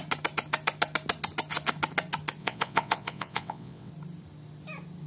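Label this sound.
cat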